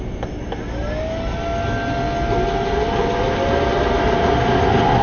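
A Clausing 1500 lathe's 7.5 hp three-phase motor spinning up on a variable frequency drive: after a small click, a whine that climbs steadily in pitch and grows louder as the drive ramps the speed up.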